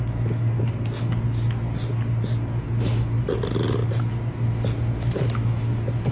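Soft rustling and small scratches of a chow chow puppy squirming and pawing while held on a bed, over a steady low hum, with a short soft sound about three and a half seconds in.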